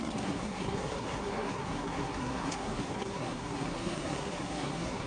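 Car engine running at speed, heard from inside the cabin, its note holding steady and shifting in pitch a few times, over heavy wind and road noise.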